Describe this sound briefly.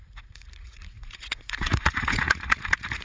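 Rubbing and knocking of a GoPro strapped to a dog as the dog moves.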